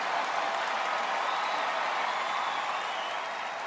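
Theatre audience applauding steadily after a comedy punchline, easing off slightly near the end.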